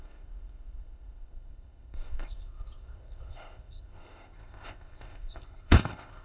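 A single shotgun shot about five and a half seconds in. Before it come irregular footsteps and rustling through dry brush.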